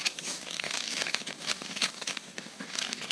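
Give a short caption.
Plastic bait packet being cut open with scissors and pulled apart by hand.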